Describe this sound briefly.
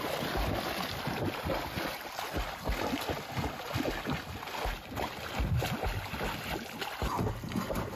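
Canoe on the water.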